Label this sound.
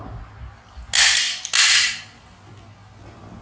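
diaper tab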